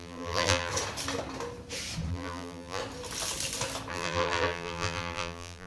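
Steel floor jack being rolled across a concrete garage floor and set under a car, its wheels and handle clattering and clanking in a string of short knocks.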